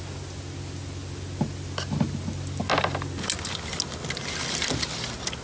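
A few light clicks and knocks, the two sharpest about two and a half and three seconds in, over a faint steady low hum.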